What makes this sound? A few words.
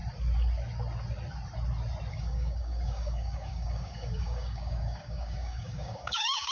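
junglefowl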